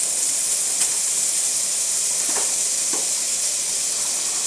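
Pat of butter sizzling as it melts into hot oil in a cast iron skillet: a steady frying hiss with a few faint pops.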